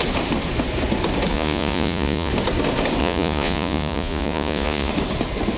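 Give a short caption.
Newag Impuls electric multiple unit pulling out and running past close by: steady rolling noise of the wheels, with a rapid run of clicks and clatter as they pass over rail joints and points.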